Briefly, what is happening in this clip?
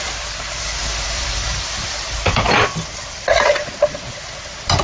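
A patty, potato slices and vegetables sizzling in a frying pan as a spatula stirs them, with scattered knocks of the spatula against the pan.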